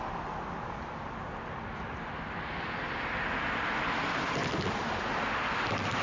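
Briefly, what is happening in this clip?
Road traffic on a busy multi-lane highway: cars passing one after another, their tyre and engine noise swelling and fading several times.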